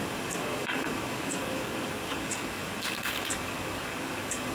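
Tiny metal spoon clinking against a miniature ceramic cup and bowl while scooping powder: one sharp clink about a second in, then a quick cluster of light clicks about three seconds in. A faint, even tick about once a second runs underneath.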